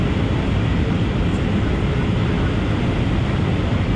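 Steady cabin noise of a jet airliner during the descent to land: engine and airflow noise heard from a window seat beside the engine, even and unchanging.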